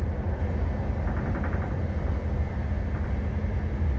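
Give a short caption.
Steady low rumble of a passenger train running along the track, heard from inside the carriage.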